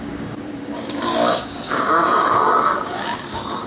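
A person snoring: two long snores, the first about a second in and the second louder and longer.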